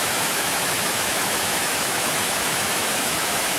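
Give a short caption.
Creek water spilling over low rock-ledge cascades: a steady rushing hiss.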